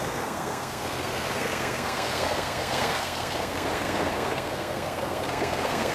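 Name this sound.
wind and waves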